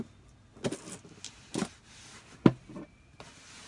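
A cardboard box being opened and its packaging handled: a few scattered knocks and rustles, the loudest about two and a half seconds in.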